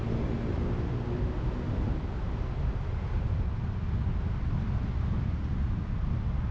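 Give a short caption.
Steady low road rumble with wind on the microphone.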